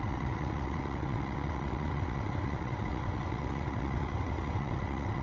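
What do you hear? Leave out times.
Charter motor coach's diesel engine idling steadily.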